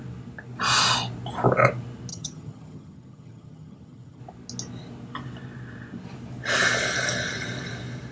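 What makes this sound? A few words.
mouse click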